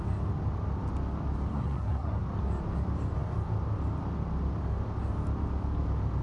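A steady low rumble, loud and even, with no clear pitch.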